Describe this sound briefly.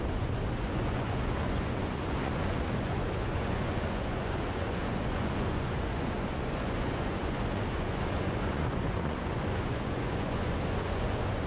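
Piper Pacer's engine and propeller running steadily on approach to land, heard through heavy wind rushing over the wing-mounted microphone.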